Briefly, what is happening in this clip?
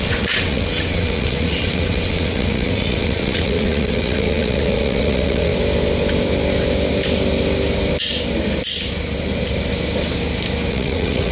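Steady low background hum with scattered clicks and clacks of plastic toy trucks and a toy excavator being picked up and handled.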